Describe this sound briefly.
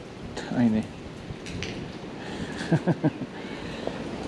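Steady rain falling on the canal water.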